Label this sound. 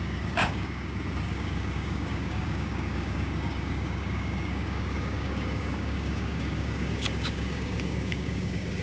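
truck engine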